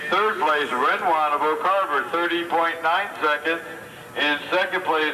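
Speech only: an announcer's voice reading out race results.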